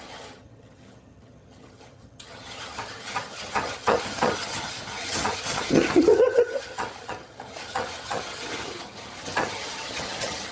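Wire whisk beating cake batter in an enamelware bowl: quick, continuous scraping and clicking of the wires against the bowl, starting about two and a half seconds in. A brief voice-like sound is heard around the middle.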